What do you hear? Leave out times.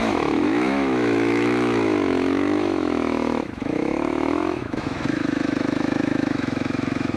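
2021 GasGas MC450F single-cylinder four-stroke dirt bike engine running under throttle through soft sand.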